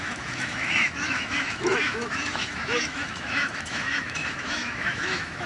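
A large flock of laying ducks crowded together, quacking in many overlapping calls.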